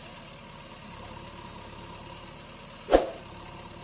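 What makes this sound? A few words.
toy truck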